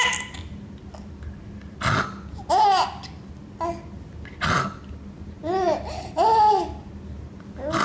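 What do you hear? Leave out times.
Baby babbling.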